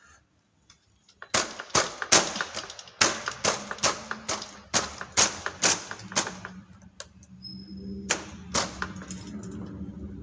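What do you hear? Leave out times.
Chunky knitting machine carriage being worked along the metal needle bed. First come two loud scraping rasps.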